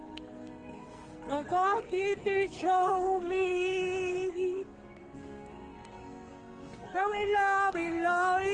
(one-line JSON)
{"title": "de Mayo, Centro histórico de Puebla, Puebla, Pue., Mexique - Puebla - 5 de Mayo", "date": "2019-09-19 14:40:00", "description": "Puebla (Mexique)\nQuelques minutes avec Clara \"Street Artist\" de Puebla", "latitude": "19.05", "longitude": "-98.20", "altitude": "2154", "timezone": "America/Mexico_City"}